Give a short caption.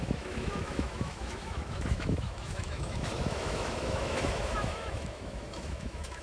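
Wind buffeting a handheld microphone on a walk: a loud, uneven low rumble broken by frequent short knocks.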